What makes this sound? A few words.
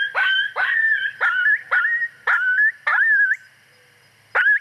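predator call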